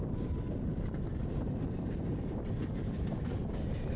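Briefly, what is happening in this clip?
Mumbai suburban electric local train pulling away from the platform and picking up speed, heard from its open doorway as a steady rush of wheels and wind.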